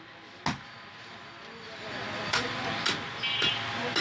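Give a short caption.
A butcher's heavy cleaver chopping a cow head on a round wooden chopping block.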